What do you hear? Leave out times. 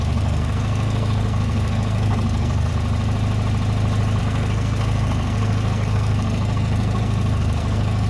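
Volvo 940 Turbo's four-cylinder engine idling steadily, its sparks fired by an add-on CDI module triggered by the factory TCI ignition.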